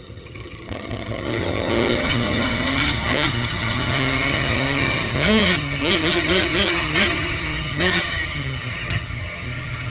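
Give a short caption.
KTM SX 105 two-stroke motocross bike ridden hard, its engine revving up and down again and again as the throttle opens and closes, heard from the rider's helmet camera. A few sharp knocks from the bike hitting bumps come through.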